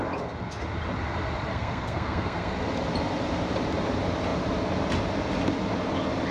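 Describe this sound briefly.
Running sound of a KiHa 85 series diesel railcar in motion, heard on board: a steady rumble of wheels on rail with scattered clicks.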